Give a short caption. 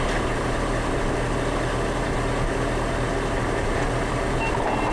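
Steady engine and road noise heard from inside a vehicle's cab on a wet road.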